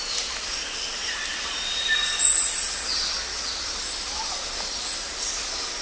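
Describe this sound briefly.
Forest ambience: a steady hiss of background with scattered faint bird calls.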